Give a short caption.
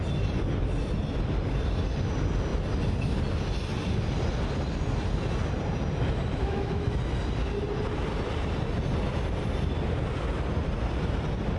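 Freight train of autorack cars rolling past on steel rails: a steady rumble of wheels with faint high wheel squeals coming and going.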